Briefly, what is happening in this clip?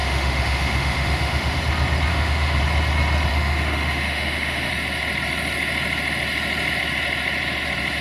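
Sulzer diesel engine of a CFR 060-DA (LDE2100) locomotive running steadily at low power as the locomotive creeps slowly along the station tracks.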